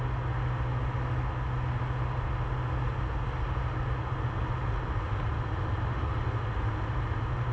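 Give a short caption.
Air Tractor 502XP's turboprop engine and propeller running in low-level flight, heard from inside the cockpit. It is a loud, steady drone with a thin whine above it.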